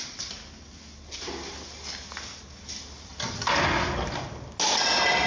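Metal door rattling and scraping, two loud sudden bursts about a second apart near the end, the second with a high metallic squeal; a small knock comes right at the start.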